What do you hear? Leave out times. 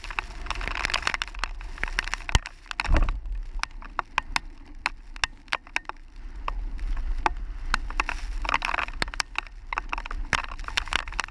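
Strong thunderstorm wind buffeting the microphone, with dense crackling clicks, rising and falling in gusts.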